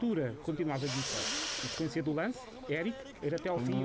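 A man's voice giving Portuguese-language TV commentary on the futsal match, played back fairly quietly, with a short hiss about a second in.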